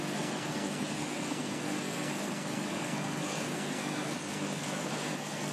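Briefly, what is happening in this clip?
Wood pellet production line machinery running: pellet mills, conveyor and dust-collection equipment making a loud, steady din with a low hum.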